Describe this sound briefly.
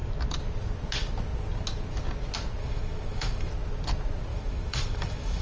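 Irregular sharp plastic clicks and ticks from a small flathead screwdriver prying at the plastic end cap and screen bezel of an HP Pavilion G6 laptop lid.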